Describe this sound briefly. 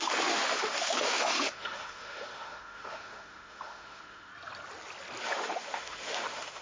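Mountain stream water running over rocks, heard in several takes of differing loudness that switch suddenly.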